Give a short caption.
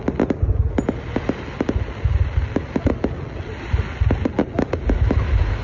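Aerial fireworks display.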